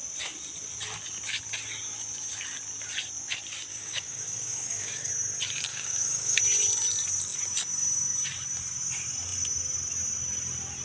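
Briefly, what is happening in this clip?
A steady, high-pitched chorus of insects, crickets or cicadas, that never lets up.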